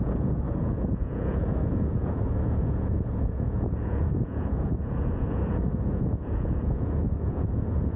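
Vespa scooter running while riding, its engine mixed with wind rumbling on the microphone, fairly steady with brief small dips.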